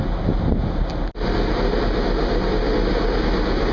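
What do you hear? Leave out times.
A steady, loud roar of a cruise ship's funnel and deck machinery mixed with wind on the open top deck.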